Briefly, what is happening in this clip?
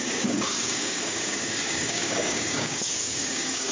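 Injection moulding line with an in-mould labelling robot running.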